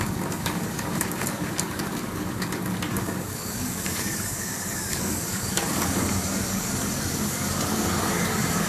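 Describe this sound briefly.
Tap water running steadily into a stainless-steel sink, with scattered small splashes and clicks as a bar of soap and a sponge net are worked in wet, lathered hands.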